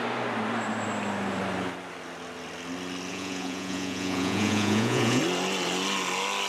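Mansory Carbonado's V12 engine (Lamborghini Aventador-based) running at low revs as the car pulls slowly past. The engine pitch rises quickly with a short burst of throttle a little before five and a half seconds in, then settles.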